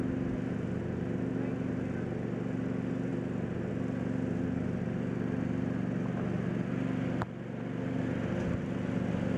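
A steady low machine hum of several held tones, with one sharp click about seven seconds in, after which the hum briefly drops and then comes back up.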